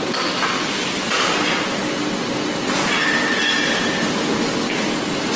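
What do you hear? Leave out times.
Automatic fresh-pasta production line running with a steady mechanical drone.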